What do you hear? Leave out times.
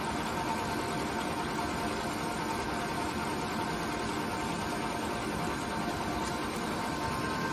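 ALLES ALCK6163X1500 CNC lathe turning a shaft under flood coolant: the machine runs steadily with a hiss of coolant spray and a steady high whine.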